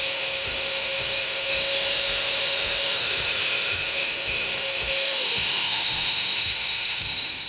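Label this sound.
angle grinder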